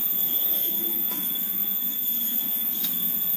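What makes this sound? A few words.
scissors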